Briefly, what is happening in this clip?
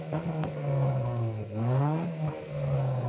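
Honda Brio's four-cylinder petrol engine revved in repeated quick throttle blips, each a short rise and fall in pitch, heard at the tailpipe. It runs through an aftermarket HKS racing muffler that replaces the stock resonator and muffler, giving the deep, bassy exhaust note the fitters call "full ngebas".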